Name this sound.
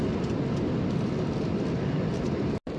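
airliner cabin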